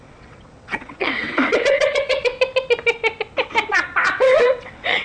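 A child laughing hard in quick, high-pitched repeated ha-ha's, starting about half a second in.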